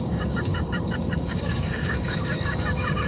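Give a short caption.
Steady road and engine noise inside a moving car's cabin.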